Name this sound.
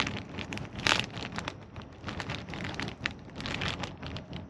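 plastic packaging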